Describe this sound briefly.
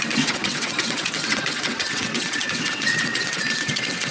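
Small vintage stationary engines running.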